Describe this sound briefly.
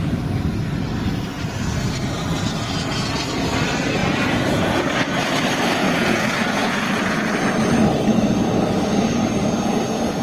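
Gas turbine engine of a radio-controlled F-16 model jet flying fast passes: a loud, steady jet rush and whine that sweeps up and down in pitch as the jet comes past, several times over.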